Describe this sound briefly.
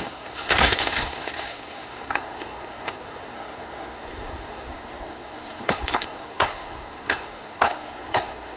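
Hatchet chopping into a birch log.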